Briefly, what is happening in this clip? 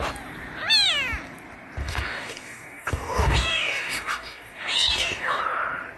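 Newborn Siamese kittens mewing.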